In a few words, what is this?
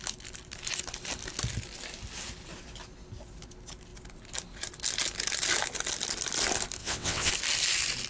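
pack wrapper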